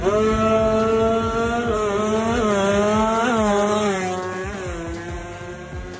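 Drag-racing motorcycle engine running at high revs, steady at first, then blipped up and down several times around the middle. It gets gradually quieter over the last couple of seconds.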